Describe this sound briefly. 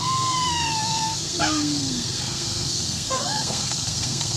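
Long-tailed macaque calls.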